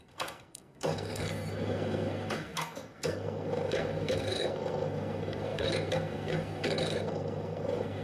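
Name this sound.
lathe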